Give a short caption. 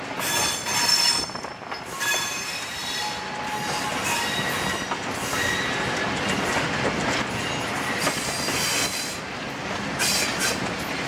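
Passenger train rolling behind a CFR Class 69 locomotive.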